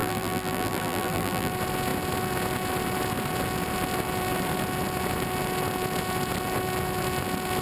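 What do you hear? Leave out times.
Electric brushless motor (Exceed RC Rocket 3015, 1640 kV) turning an APC 9x6 propeller on an FPV RC plane in flight, heard from the plane's onboard camera: a steady pitched whine at constant throttle over loud rushing wind noise.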